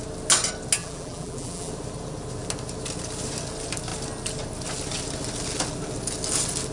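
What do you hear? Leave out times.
Croquettes deep-frying in hot oil: a steady sizzle over a low hum, with a few sharp clicks of utensils.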